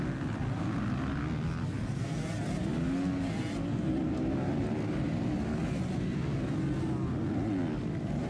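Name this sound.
motorcycle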